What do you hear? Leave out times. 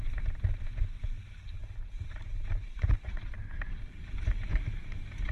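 Mountain bike descending a dirt singletrack: a steady rumble of wind on the microphone and tyres on dirt.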